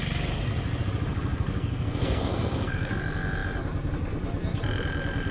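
Royal Enfield Bullet's single-cylinder engine running steadily at riding speed, with a horn sounding twice, each for about a second, near the middle and near the end.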